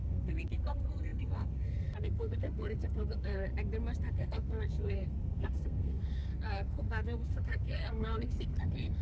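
Steady low road and engine rumble inside the cabin of a moving car, with people talking over it.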